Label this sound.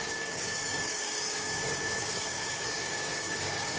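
table saw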